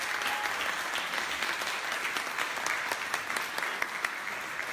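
Audience applauding: many hands clapping together in a steady patter.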